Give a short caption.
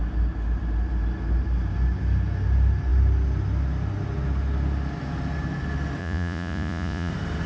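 Heavy diesel engine of a train running close by.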